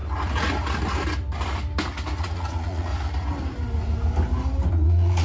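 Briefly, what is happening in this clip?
Rear-loader garbage truck's engine and hydraulic packer running under load.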